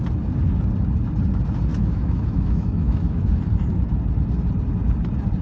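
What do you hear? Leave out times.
Airliner cabin noise on the ground just after landing: a loud, steady low rumble of engines and wheels that slowly fades as the aircraft slows.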